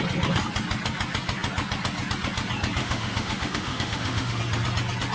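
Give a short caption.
A small electric motor of a miniature model water pump switched on and running with a steady, fast whirr, as water from its outlet pipe pours and splashes into a small basin.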